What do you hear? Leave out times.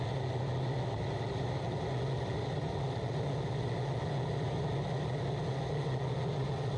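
Waste oil burner firing under a pan of boiling water: a loud, steady low drone with a hiss above it that does not change.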